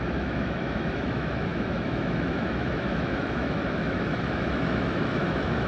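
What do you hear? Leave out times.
Qantas Airbus A380-800's four Rolls-Royce Trent 900 turbofans running at taxi power, a steady jet noise that grows gradually louder as the airliner taxis toward the microphone.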